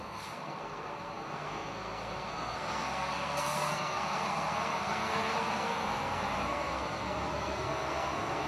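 A heavy vehicle such as a truck passes by. Its engine and road noise build from about two seconds in and fade toward the end, with a short hiss just before four seconds in.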